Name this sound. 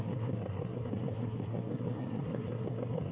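diesel engine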